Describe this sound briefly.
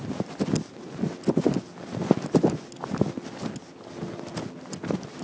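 Footsteps, heard as irregular knocks and scuffs at an uneven pace.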